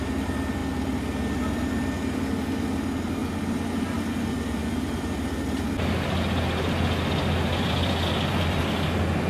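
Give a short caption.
Diesel engines of road-paving machinery (asphalt rollers, a paver and a dump truck) running steadily.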